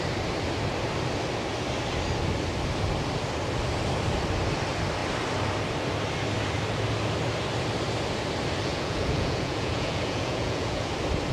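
Atlantic Ocean surf breaking and washing up the beach, a steady, even wash of waves.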